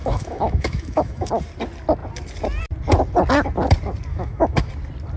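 Birds clucking in many short calls in quick succession, with a few sharp clicks among them.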